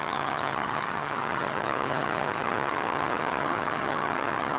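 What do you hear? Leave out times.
Steady outdoor background noise, an even hiss-like hum.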